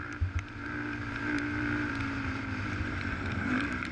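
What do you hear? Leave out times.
Race quad's engine revving up and falling back again and again at race pace, with frequent thumps from the machine hitting bumps.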